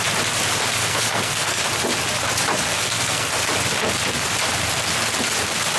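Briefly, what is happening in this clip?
Hail and rain pelting down in a storm: a dense, steady hiss thick with small sharp hits of hailstones striking the ground, cars and roofs.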